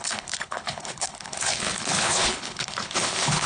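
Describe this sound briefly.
Cellophane wrapping being torn and peeled off a cardboard box, crinkling and crackling in irregular bursts.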